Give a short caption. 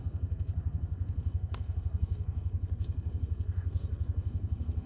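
Small motor vehicle's engine running with a steady low rumble, with crackling clicks over the first two-thirds.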